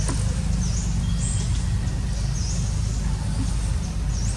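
Outdoor ambience: a steady low rumble, with short high-pitched chirps that dip and rise, repeating about once a second.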